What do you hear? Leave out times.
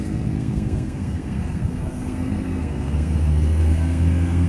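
Heavy diesel trucks passing on a bend.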